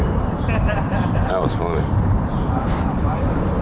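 A few faint, indistinct spoken words about one and a half seconds in, over a steady low outdoor rumble.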